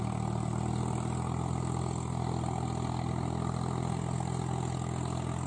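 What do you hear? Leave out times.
Swaraj 735 XT tractor's three-cylinder diesel engine running steadily under load as it pulls a loaded trolley along a rutted dirt track. The engine note holds steady.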